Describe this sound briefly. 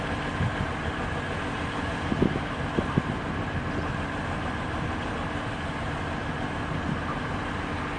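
Diesel locomotive engine running with a steady drone as the locomotive approaches slowly.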